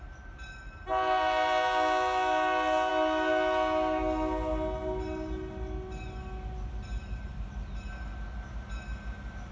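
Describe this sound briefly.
EMD GP10 diesel locomotive approaching a grade crossing.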